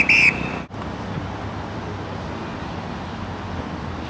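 Referee's whistle blown in two short, sharp blasts, then steady outdoor background noise.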